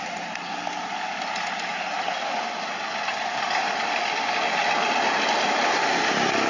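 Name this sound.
vehicle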